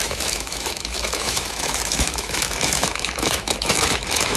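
Packaging crinkling and rustling as it is handled and worked open, with many small irregular crackles throughout.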